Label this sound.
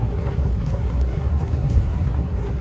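vehicle engine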